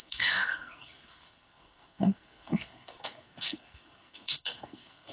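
A presenter's breath close to the microphone, then a scattering of about eight faint, irregular clicks and small mouth noises during a pause in speaking.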